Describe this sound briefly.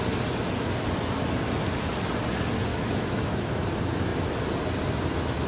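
A harbour tugboat's diesel engine running under way, a steady low hum under an even hiss of wind and water.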